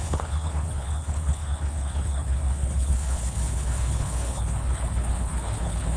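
Trackside outdoor ambience: a steady low rumble with faint insect chirping over it, and one brief click about half a second in.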